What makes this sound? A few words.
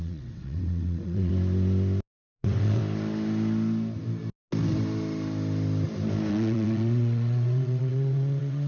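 car engine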